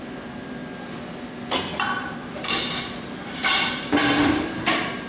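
Metal kitchenware clattering: about six sharp, ringing clinks and knocks in the second half, as pans and utensils are handled on a steel worktop and gas range, over a steady hum.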